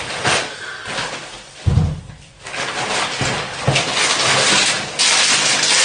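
Packaging rustling as items are pulled out of a bag and set down on a kitchen counter, with a few short knocks and a heavy dull thump about one and a half seconds in.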